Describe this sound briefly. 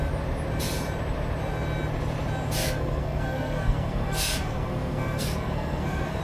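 Heavy-duty tow truck's diesel engine running, its speed rising and falling several times.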